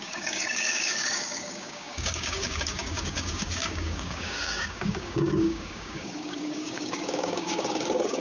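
Liquid poured from a stainless steel saucepan into a plastic tub, with one loud knock about five and a half seconds in. Then a brush scratching as it works the liquid onto wood.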